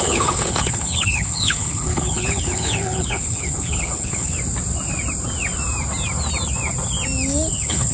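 Chickens in a poultry run: many short, high, falling peeps, several a second, with a few low clucks about two and a half seconds in and again near the end.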